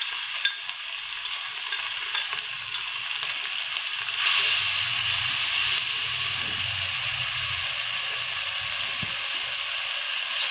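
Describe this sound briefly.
Marinated boneless chicken sizzling in hot oil and ginger-garlic paste in a nonstick wok.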